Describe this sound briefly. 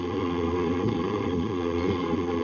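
Tanks driving past, a steady low engine noise with no breaks, heard through an old, muffled archival film soundtrack.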